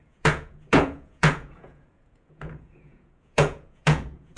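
Orange soft-faced mallet striking a white plastic pipe used as a driver to tap a ball bearing onto a Rotax 583 two-stroke crankshaft. Two sets of three sharp blows land about half a second apart, with a lighter blow between the sets. The bearing has to be bumped on because it was not hot enough and had cooled, as the owner believes.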